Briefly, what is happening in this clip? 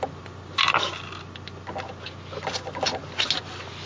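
Small, sharp metal clicks from a challenge-lock padlock being worked with a key and a thin tool as it is taken apart.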